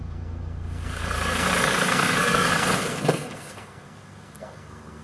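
Low, steady hum of an ambulance engine idling, heard from inside the cab. About a second in, a loud hiss swells up for about two seconds and ends in a sharp click, leaving a quieter hum.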